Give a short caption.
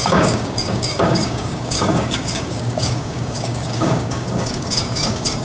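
Wire whisk working in a stainless steel saucepan, its wires clinking against the pan while warm milk is drizzled into a butter-and-flour roux.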